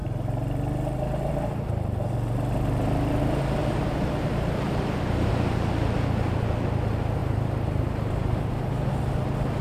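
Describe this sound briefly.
Royal Enfield Hunter 350's single-cylinder engine running as the motorcycle rides along, under a rush of air and road noise.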